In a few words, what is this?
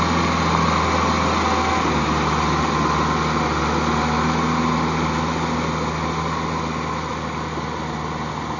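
tractor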